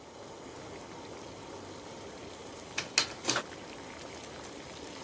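Saucepan of tapioca pearls boiling on a gas hob, a steady bubbling. About three seconds in come three sharp clicks.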